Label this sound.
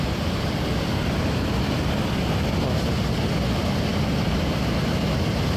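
waterfall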